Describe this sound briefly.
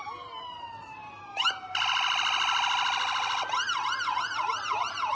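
Police car sirens, several at once, switching between a slow rising-and-falling wail and a fast yelp.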